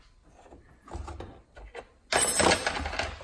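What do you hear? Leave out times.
Metal hand tools clattering on a wooden workbench.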